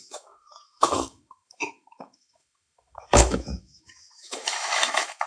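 A person eating French fries fast by hand, with scattered short chewing and mouth sounds. One sharp, loud thump comes about three seconds in.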